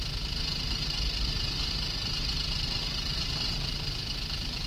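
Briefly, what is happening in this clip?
Axial SCX10 Honcho RC crawler's electric motor and gear drivetrain whining steadily as the truck drives.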